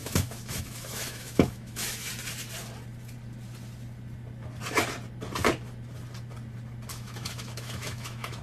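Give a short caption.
Cardboard trading-card hobby box being opened and its foil card packs pulled out and stacked: scattered crinkles, rustles and light taps over a steady low hum.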